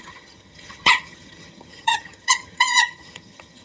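Puppy vocalising during tug play. There is one sharp yip about a second in, then three short high-pitched squeaky yelps, the last one longer and wavering.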